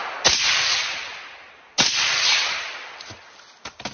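Two shots from an 11.5-inch AR-15 pistol, about a second and a half apart, each with a short echo tail dying away over about a second. A couple of faint clicks follow near the end.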